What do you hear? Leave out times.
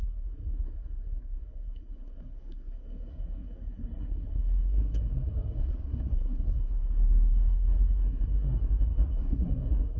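Low rumble of a car's engine and road noise heard inside the cabin.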